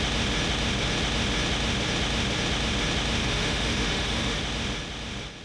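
Steady hum and hiss of workshop machinery in a large machine hall, fading out near the end.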